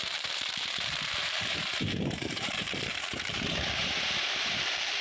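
Ground firework fountain spraying sparks: a loud, continuous hiss packed with rapid crackling.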